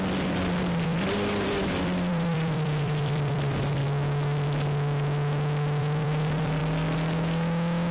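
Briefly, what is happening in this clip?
Single-seater racing car's engine heard onboard at speed.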